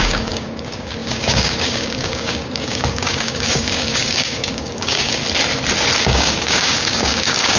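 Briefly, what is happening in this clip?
Plastic mail bag crinkling and rustling as it is handled and opened, with the clear plastic bag around the toy inside rustling as it is pulled out.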